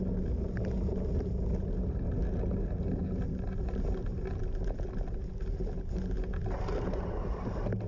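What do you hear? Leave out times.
Loud, steady wind buffeting on the microphone over the rolling noise of a cyclocross bike ridden at race speed on rough off-road ground.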